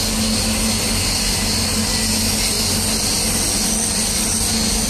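Cicadas singing in an unbroken chorus over a steady low hum.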